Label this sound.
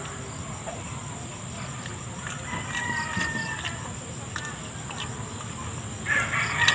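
rooster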